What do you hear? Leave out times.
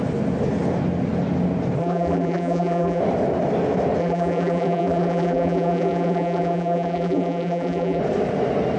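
Inside a TfL Rail Class 345 electric train running at speed: steady rumble of wheels on track with a low electric hum from the traction equipment and a few faint clicks over rail joints.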